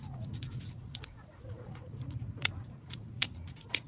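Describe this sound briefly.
About seven sharp clicks and taps at uneven spacing as a small black plastic washing-machine switch housing is handled and worked on by hand, over a low steady hum.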